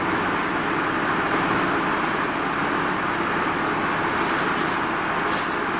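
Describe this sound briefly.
Mitsubishi Fuso Rosa minibus on the move, heard from inside the cabin: steady diesel engine and road noise.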